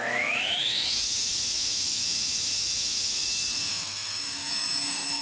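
Table saw motor switched on: a whine rises in pitch for about a second as the blade spins up, then holds steady as the saw runs at full speed, with a slight change in tone a little after halfway.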